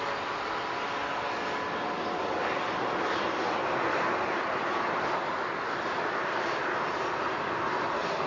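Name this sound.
airplane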